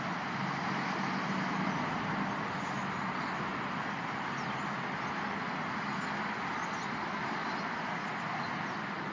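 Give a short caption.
Steady hum of distant road traffic.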